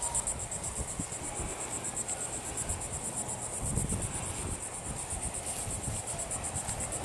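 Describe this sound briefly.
Insects chirping in a steady, fast-pulsing high trill.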